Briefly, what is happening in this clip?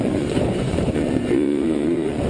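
Small youth ATV engine revving up and down as it is ridden over a dirt trail, its pitch climbing and falling again and again with the throttle.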